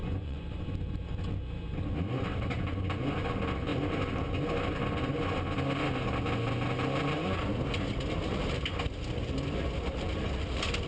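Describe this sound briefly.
Mitsubishi Lancer Evolution IV's turbocharged four-cylinder engine heard from inside the stripped rally car's cabin, revving hard, its pitch climbing and dropping through gear changes.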